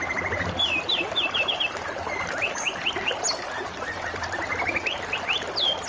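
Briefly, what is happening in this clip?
Domestic canary singing, phrase after phrase of fast trilled and chirping notes, over a steady trickle of running water.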